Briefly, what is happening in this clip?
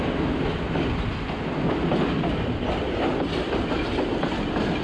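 Passenger train carriage running along the track, a steady rumble with the wheels clattering over the rails, heard through an open door or window.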